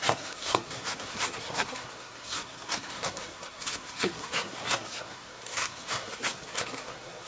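Irregular clatter of dishes and utensils: sharp knocks and clinks, two or three a second, over a steady low hum.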